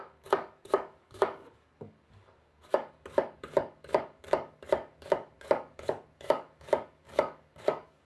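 A chef's knife slicing shallots on a plastic cutting board: steady knocks of the blade through the shallot onto the board, about two and a half a second. They pause briefly about a second in, then resume at the same pace.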